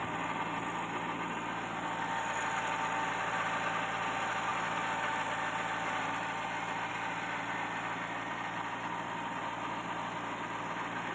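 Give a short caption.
Kubota 21 hp compact tractor's diesel engine running steadily under load, pulling a rotavator that tills the soil between rows, heard up close from on the tractor.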